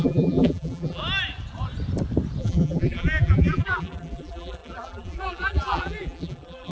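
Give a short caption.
Footballers' voices calling out on a training pitch over repeated low thuds and rumble.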